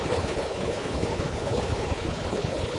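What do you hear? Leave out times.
Shallow mountain stream flowing over rocks and pebbles, a steady rush of water.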